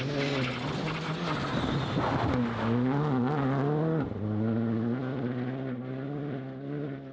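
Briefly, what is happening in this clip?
Rally cars, Škoda Fabias among them, driven flat out on loose gravel and mud: engines revving high and dropping back again and again through gear changes as each car passes.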